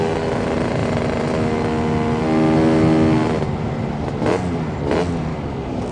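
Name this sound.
scooter engine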